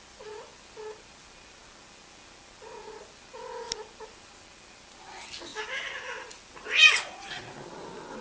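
Cats mating: a string of short, low yowls, then rising cries and, about seven seconds in, one loud, harsh screech, the female's typical cry as mating ends, trailing off in a lower cry.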